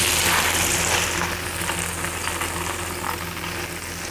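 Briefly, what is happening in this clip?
Whole battered chicken deep-frying in hot oil in a cast-iron kazan.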